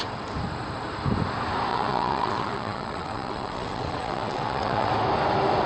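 Steady rushing road-traffic noise, swelling slightly near the end.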